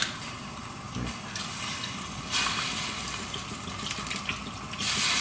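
Water poured from a plastic bottle into a steel pot of broth, splashing and gurgling in two louder gushes, the second near the end. A short click of the bottle cap twisting off comes right at the start.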